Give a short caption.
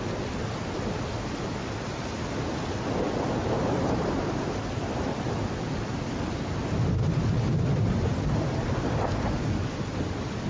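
Steady hiss of background noise.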